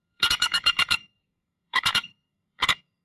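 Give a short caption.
Common flameback woodpecker giving its rattling call.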